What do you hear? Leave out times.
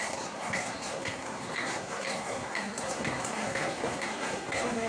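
Ridden horse moving over arena footing.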